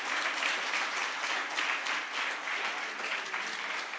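Audience applauding: dense, many-handed clapping that holds steady and eases off slightly near the end.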